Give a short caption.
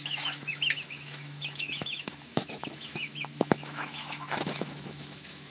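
A brood of turkey poults peeping.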